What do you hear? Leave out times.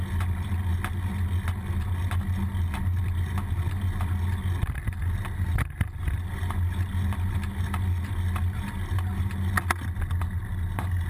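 Steady low rumble of wind and road noise picked up by a bicycle-mounted GoPro while riding, with scattered clicks and knocks as the bike rolls over bumps.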